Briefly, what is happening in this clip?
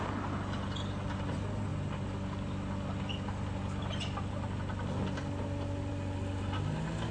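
Volvo EC25 mini excavator's diesel engine running steadily.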